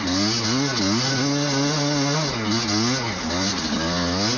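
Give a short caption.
Enduro motorcycle engine being ridden hard, revving up and falling back again and again.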